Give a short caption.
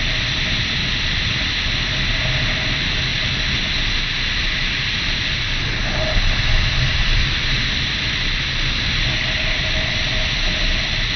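Steady wind rush over the camera while riding a Suzuki DR-Z single-cylinder motorcycle at cruising speed, with the engine running steadily underneath.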